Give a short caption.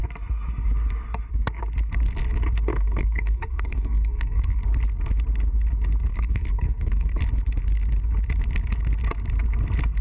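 Wind buffeting the microphone of a camera riding along on a mountain bike, a steady deep rumble, with frequent knocks and rattles as the bike bounces over the rocky dirt trail.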